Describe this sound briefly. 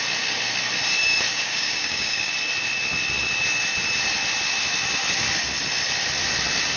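Bench-mounted circular saw (a table saw with a fixed-height blade) running steadily and ripping thin wooden strips.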